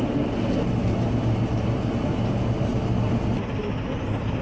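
Minibus engine running steadily, heard from inside the passenger cabin as a low hum. About three and a half seconds in, the sound changes to minibuses heard from outside.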